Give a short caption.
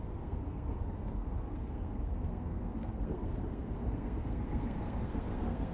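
Street ambience: a steady traffic rumble.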